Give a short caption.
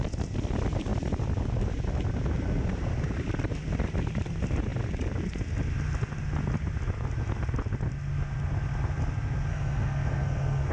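Snowmobile engine running steadily while riding along the trail.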